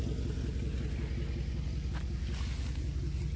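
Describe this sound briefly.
Pickup truck engine idling steadily, a constant low pulsing run.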